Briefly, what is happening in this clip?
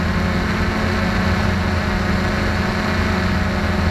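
XK X380 quadcopter's motors and propellers whining steadily in flight, heard close up from the drone's onboard camera, the pitch of the hum wavering now and then.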